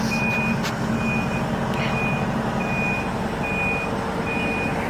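Telehandler's backup alarm beeping, one even tone about once a second, over the machine's steady engine running.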